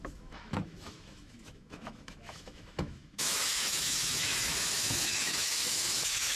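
Hard plastic clicks and knocks as the air intake hose is pushed onto its fitting. About three seconds in, a loud steady hiss starts suddenly and carries on.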